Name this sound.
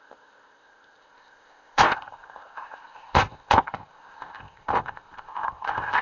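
speargun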